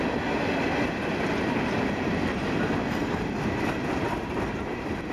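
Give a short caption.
Union Pacific coal train rolling past, its loaded hopper cars rattling and clicking over the rails.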